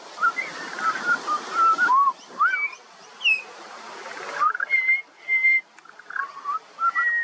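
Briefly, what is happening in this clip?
Juvenile pied butcherbird singing: a string of short, clear whistled notes, many gliding up or down in pitch and some held on one pitch, in irregular phrases.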